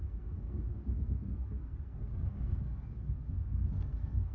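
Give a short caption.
Steady low rumble of a passenger train car rolling along the track, heard from inside the car, with a few faint clicks.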